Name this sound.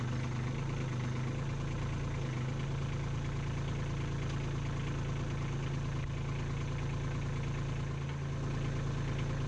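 tractor engine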